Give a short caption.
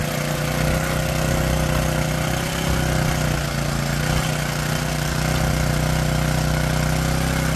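Pubert Nano mini tiller's small petrol engine running steadily under load while its tines churn dry, stony soil.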